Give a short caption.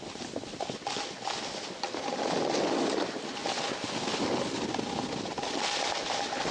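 Wind buffeting the microphone and snow hissing underfoot during a fast descent through powder.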